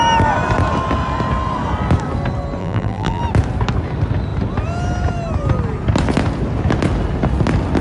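Aerial fireworks display going off: a steady rumble of distant bursts with sharp bangs and cracks at irregular intervals, several a second at times.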